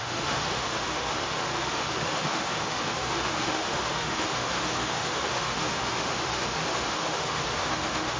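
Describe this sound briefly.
Farm grain auger running, its drive engine humming steadily under a dense rattling churn from the auger.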